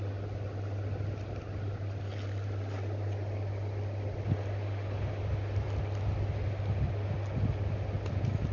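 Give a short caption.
A steady low hum, with scattered crinkles and clicks of a plastic courier mailer being handled and cut open with scissors.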